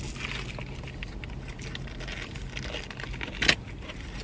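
Eating sounds: soft chewing and the rustle of a sandwich's paper wrapper, with one sharp crunch about three-quarters of the way through as a toasted sub is bitten into.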